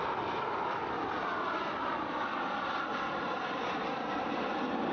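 Aermacchi AMX jet's Rolls-Royce Spey turbofan engine as the jet flies past overhead: steady, loud jet noise with a faint whine that drifts slowly in pitch.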